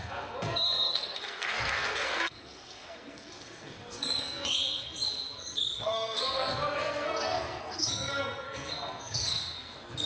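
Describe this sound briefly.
Live basketball game sounds in a large gym: a basketball bouncing on the hardwood court, short high sneaker squeaks, and players and spectators shouting and talking, echoing in the hall.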